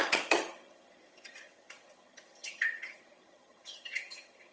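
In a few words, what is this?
egg cracking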